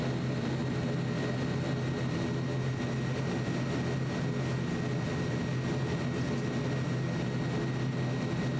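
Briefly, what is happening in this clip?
Cabin sound of an ATR 42-600 turboprop airliner taxiing, its twin Pratt & Whitney PW127 turboprop engines and propellers making a steady low drone with a thin high whine over it.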